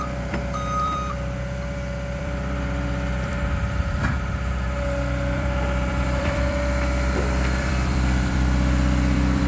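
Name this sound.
excavator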